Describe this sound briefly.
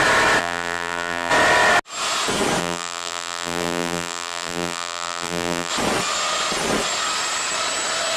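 Corded reciprocating saw cutting through a truck's fender trim, running steadily and loudly.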